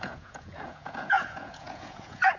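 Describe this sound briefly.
Giant Schnauzer puppy giving about four short, sharp yips and barks.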